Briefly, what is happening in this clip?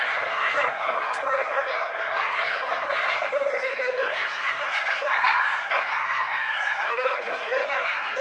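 Red wolves howling: several long howls that rise and fall and overlap one another.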